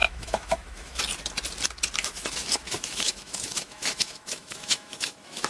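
Glitter slime being squeezed and kneaded by rubber-gloved hands in a plastic tub, giving rapid, irregular sticky crackles and squelches.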